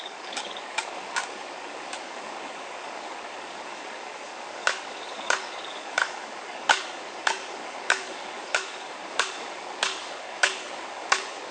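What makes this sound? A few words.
machete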